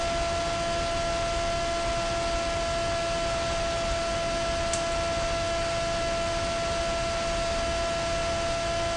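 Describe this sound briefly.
Emax RS2205 brushless motor spinning the pusher propeller of a Z-84 flying wing at steady part throttle, about half, picked up by the onboard camera.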